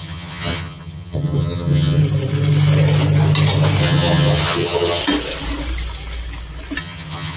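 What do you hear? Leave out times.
Metal spoon stirring and tossing water spinach in a stainless steel wok, with irregular clinks of the spoon against the pan over the sizzle of the cooking sauce.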